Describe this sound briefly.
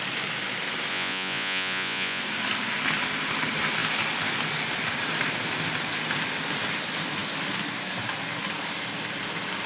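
N scale model train, a Kato GE ES44AC locomotive pulling coal hoppers, running on track: a steady hissing rattle of small wheels on rail with a faint motor hum that comes and goes.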